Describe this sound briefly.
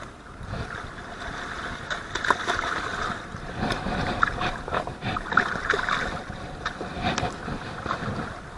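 River water lapping against a rocky bank, with a hooked fish thrashing and splashing at the surface by the rocks.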